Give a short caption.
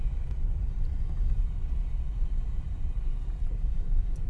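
Car driving slowly on a wet road, heard from inside the cabin as a steady low rumble of engine and road noise.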